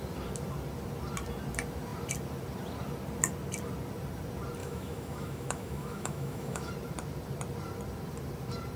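Water dripping in a quiet room: sparse, irregular sharp drips over a low steady ambient hum.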